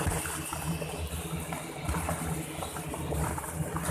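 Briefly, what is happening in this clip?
A hand hoe chopping into dry earth and leaf litter.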